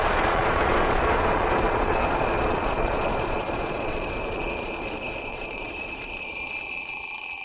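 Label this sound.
alarm clock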